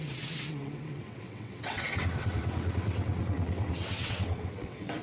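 Bajaj V15's single-cylinder engine electric-started with the self starter, catching about two seconds in and then idling with a rapid, even beat. The self start is working with a new starter relay fitted.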